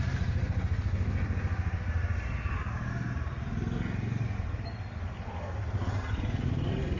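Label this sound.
motorcycle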